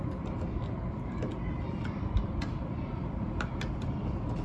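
Light, unevenly spaced clicks, about one a second, over a low steady rumble.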